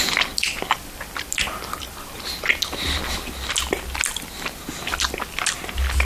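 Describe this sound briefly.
A person chewing a mouthful of soft microwaved meatloaf, with scattered small wet clicks of the mouth.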